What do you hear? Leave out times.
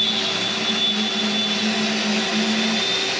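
Corded handheld right-angle grinder running steadily, its cylindrical sanding head working along the sink cutout edge of a concrete countertop.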